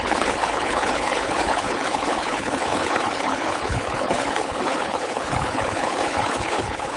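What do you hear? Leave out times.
Steady rain falling: an even hiss made of countless fine drop impacts.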